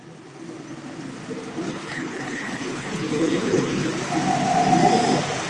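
Low cooing calls, like those of pigeons or doves, fading in from silence and growing gradually louder.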